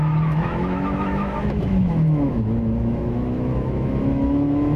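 Rally car's engine heard from inside the cabin, accelerating hard out of a corner and down a straight, its pitch dropping at a gear change about two seconds in and again near the end before climbing. Tyres squeal through the corner in the first second or so.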